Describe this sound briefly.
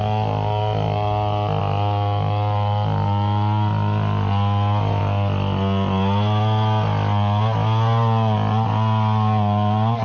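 Stihl chainsaw's two-stroke engine idling steadily, its pitch wavering slightly but never revving up into a cut.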